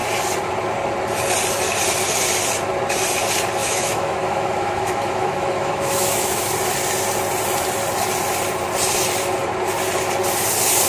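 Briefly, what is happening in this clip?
Sandpaper held by hand against a large wooden stool blank spinning on a wood lathe: a steady hissing rub over the lathe's motor hum. The hiss thins out briefly several times.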